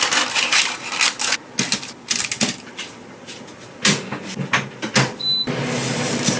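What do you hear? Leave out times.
Kitchen knife chopping vegetables on a cutting board: irregular knocks over a steady low hum.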